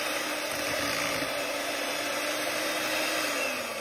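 Electric hand mixer running steadily, its beaters whirring through a thick cream cheese and pudding mixture in a glass bowl. Near the end it is switched off and the motor winds down, its hum dropping in pitch as it fades.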